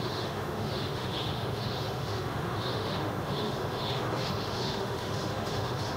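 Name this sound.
chirping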